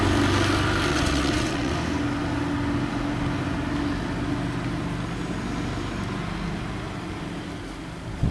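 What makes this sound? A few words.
vehicle engine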